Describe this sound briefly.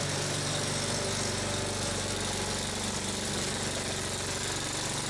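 Single-cylinder 8 hp Briggs & Stratton engine of a 1979 Toro 826 snowblower running steadily.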